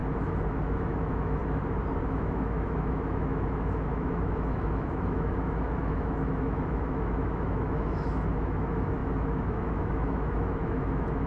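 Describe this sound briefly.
Airbus A321neo passenger cabin in flight, heard from a window seat beside the wing and engine: a steady rush of airflow and engine noise with a low, even hum underneath.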